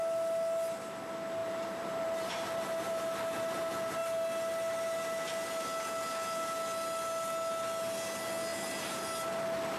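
Planer mill line running: the Northtech high-speed planer and its outfeed chain conveyors give a steady high-pitched whine over constant mechanical noise, with a few light knocks.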